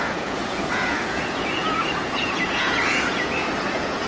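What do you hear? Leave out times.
Crows cawing again and again over a steady background noise.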